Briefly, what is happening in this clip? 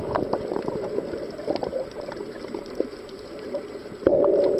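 Muffled underwater sound of water moving around the camera, with scattered crackling clicks.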